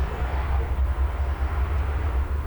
Jacksons Ln, Scarborough, UK - olivers mount road racing ... 2021 ...
bob smith spring cup ... twins group A practice ... dpa 4060s to MixPre3 ...